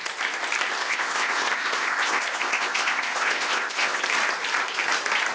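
A crowd of people applauding by hand in a room, breaking out suddenly and keeping up steady clapping.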